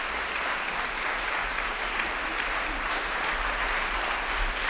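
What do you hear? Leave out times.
Audience applauding steadily in a concert hall for the string quartet coming on stage.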